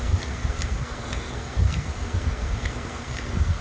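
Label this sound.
ticking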